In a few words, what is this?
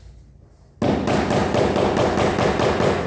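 mallet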